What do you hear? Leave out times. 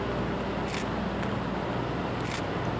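Car ferry's engines running with a steady low drone as it approaches to berth.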